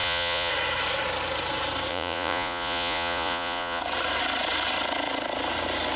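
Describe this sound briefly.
Yellow rescue helicopter lifting off and climbing away, its rotor and turbine running loud and steady.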